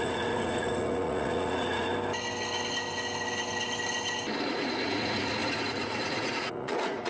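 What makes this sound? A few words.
drill press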